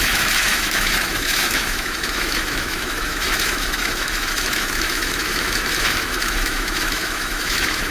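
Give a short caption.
Wind buffeting the microphone on a land yacht speeding over firm beach sand: a steady, loud rushing noise with a deep rumble underneath, mixed with the running noise of the cart's wheels on the sand.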